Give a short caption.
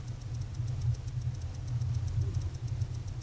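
Barn owl shifting about in its nest box.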